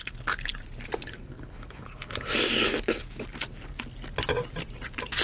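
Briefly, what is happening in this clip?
Close-miked eating of king crab: chewing and biting the leg meat, with crunching and scraping as meat and shell are handled, coming in several short bursts.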